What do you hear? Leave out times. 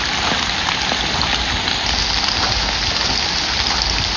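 Steady rain falling, an even hiss with many faint scattered drop ticks.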